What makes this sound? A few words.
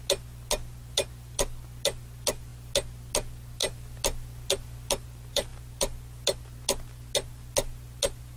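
clock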